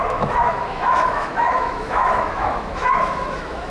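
A dog barking repeatedly in short, evenly spaced yaps, about two a second.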